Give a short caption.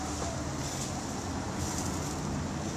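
Tri-tip and other meat sizzling on an open grill over hot coals: a steady hiss of fat and juices with occasional sharp pops.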